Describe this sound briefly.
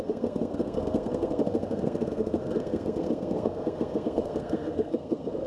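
KTM two-stroke enduro dirt bike engines idling and running at low revs, with a rapid, slightly uneven pulse.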